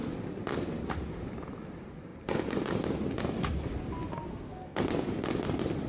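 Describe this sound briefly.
Aerial firework shells bursting in a fast, irregular run of loud bangs, each trailing an echo that rolls away.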